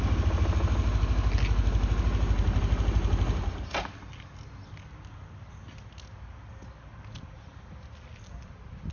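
2012 Suzuki Burgman 400 scooter's liquid-cooled, fuel-injected single-cylinder engine idling with an even pulse. It is shut off about three and a half seconds in with a sharp click, and only a few faint clicks follow.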